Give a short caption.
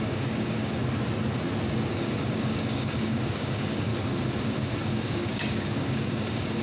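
Pork chow mein sizzling in a frying pan over a steady low kitchen hum.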